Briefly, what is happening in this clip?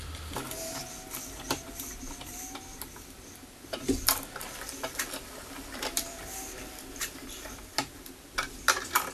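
Hand wrench turning the mounting bolts of a metal barn door track into the wall.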